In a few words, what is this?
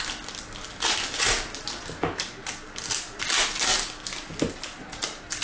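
trading cards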